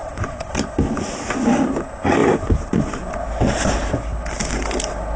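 Trading cards being handled and set down: scattered light taps, slides and scrapes of card stock, with a louder brief rustling sweep about two seconds in.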